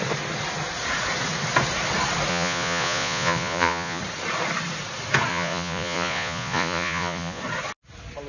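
Spice masala frying and sizzling in oil in a large aluminium cooking pot, while a long metal paddle stirs it, scraping and knocking against the pot now and then. The sizzle cuts out suddenly near the end and comes back quieter.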